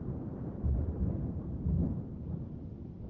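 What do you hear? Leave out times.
Thunder.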